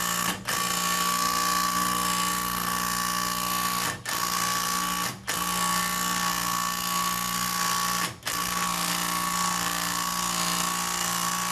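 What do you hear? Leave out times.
Cordless power tool driving the forcing screw of a bearing puller to pull a bearing off a CVT secondary pulley shaft.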